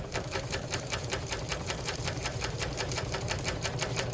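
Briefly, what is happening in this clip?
Husqvarna Huskylock 936 serger sewing a wide two-thread overlock (blanket stitch) through fabric and stabilizer.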